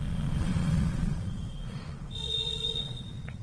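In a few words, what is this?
horn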